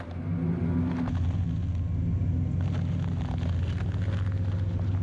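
Lifted Chevrolet Silverado pickup's engine running close up, a loud steady low drone, as the truck creeps forward at low speed over gravel.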